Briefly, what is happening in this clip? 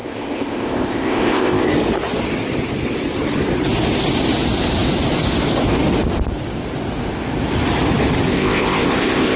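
Rough sea surf breaking and washing against a rocky shore, swelling and easing in several surges, with wind buffeting the microphone.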